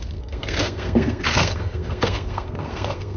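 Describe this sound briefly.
Plastic and paper packaging crinkling and rustling in irregular handfuls as a parcel of products is unboxed by hand, over a steady low hum.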